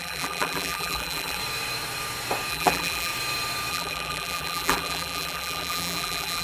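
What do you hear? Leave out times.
Steady hiss of an acetylene torch flame burning, with a faint thin whistle in it, broken by four sharp metallic clicks.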